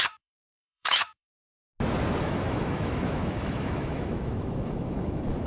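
Two camera-shutter clicks about a second apart. From about one and a half seconds in, ocean surf washes steadily. Near the end, quick rising bubbling blips come in.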